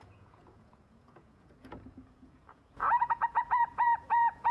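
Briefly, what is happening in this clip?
Silver-coloured zebra dove (perkutut) singing.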